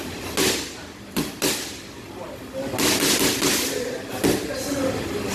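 Gloved strikes smacking into training pads held by a trainer: single hits, a quick combination of four about two and a half seconds in, then two more.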